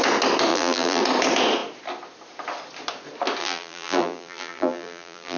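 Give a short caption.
Wooden tools knocking on clay on a worktable: two long runs of quick, rapid strikes, with scattered single knocks and taps between them.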